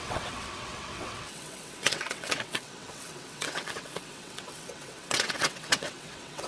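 Wooden skewers clacking against each other and the rim of a saucepan as skewered fish cakes are laid into the pot, in several quick flurries of light clicks.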